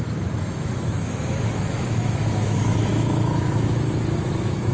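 Motorcycle engines running at low speed as several motorbikes pass slowly in traffic, one growing louder about three seconds in.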